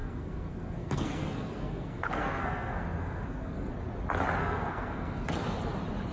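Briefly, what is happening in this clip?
Sharp knocks from an honor guard's rifle-and-boot drill, each leaving a ringing echo off the marble walls.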